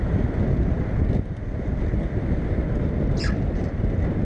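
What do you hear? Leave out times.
Steady wind rush and road noise on a roof-mounted action camera as a car drives along a wet city road.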